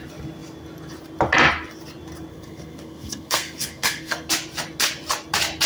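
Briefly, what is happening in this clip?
A deck of oracle cards being shuffled by hand.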